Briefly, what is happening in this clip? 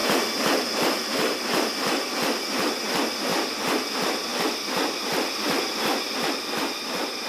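Male superb bird-of-paradise displaying to a female.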